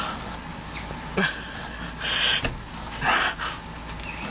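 A man's sharp breaths, about four in a few seconds, while his fingers work the drain loose on a hot oil filter housing, over a low steady hum.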